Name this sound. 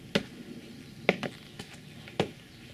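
footsteps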